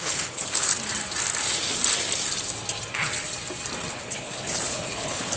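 Water spraying onto a cloth shade and onto produce: a steady hissing spray that swells and dips.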